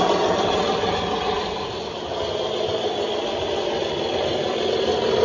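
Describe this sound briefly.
DCC sound decoder in an OO gauge Class 37 model playing the English Electric diesel engine working hard under power, with the rattle of the model train running on the track.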